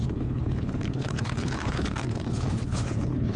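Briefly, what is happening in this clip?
A motorbike engine idling steadily, with rustling and clicks as the insulated delivery bag on the back is handled and opened.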